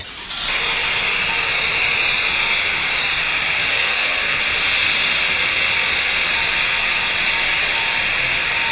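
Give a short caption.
Steam hissing steadily from a large cooking pot on the stove.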